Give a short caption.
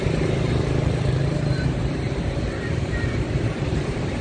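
Mixed road traffic at a busy city street: cars, motorbikes and motorbike tuk-tuks driving past, a steady blend of engine noise with no single vehicle standing out.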